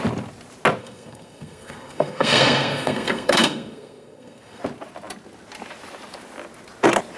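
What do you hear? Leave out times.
Handling noise from a car door trim panel being lifted off the door: scattered plastic clicks, knocks and rustling.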